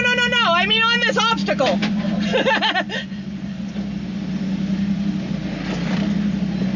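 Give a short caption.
Jeep engine running at low revs with a steady drone as it crawls slowly through a rock slot.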